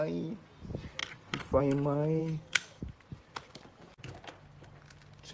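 Sharp plastic clicks and taps from hands working the opened battery-powered toy elephant, its battery holder and multimeter test leads, with one loud click about halfway in.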